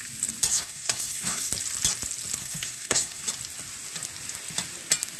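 Raw peanuts frying in hot oil with tempering spices in a kadai, being stirred: a steady sizzle broken by frequent irregular crackles and scrapes.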